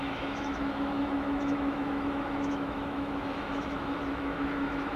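KLM Boeing 747-400 on final approach with its gear down, its four CF6-80C2 turbofans at approach power: a steady jet rush with a constant low drone running through it.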